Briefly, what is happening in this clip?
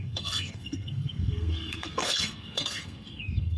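A metal spatula scraping and knocking against a black wok and a steel bowl as sticky coconut-jaggery mixture is scraped out, with several sharp clinks. Birds chirp in the background with short falling calls.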